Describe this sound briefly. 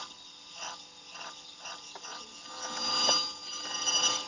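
Central Machinery 9-inch benchtop bandsaw running steadily while its blade cuts a 5 mm carbon fiber plate with a rasping sound.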